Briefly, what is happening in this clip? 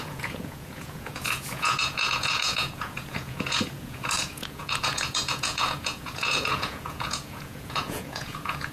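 A small dog eating from its food bowl.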